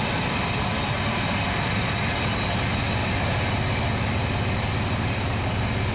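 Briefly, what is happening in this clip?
Union Pacific freight train of covered hopper cars rolling past, a steady rumble of steel wheels on the rails.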